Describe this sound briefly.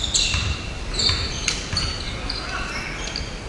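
Basketball game on a hardwood gym floor.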